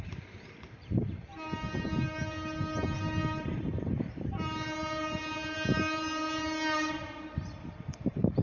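Horn of an Indian Railways WAP4 electric locomotive sounding two long steady blasts of about three seconds each, the second following right after the first, from the approaching train.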